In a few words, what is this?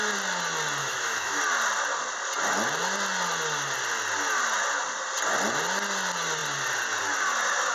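car engine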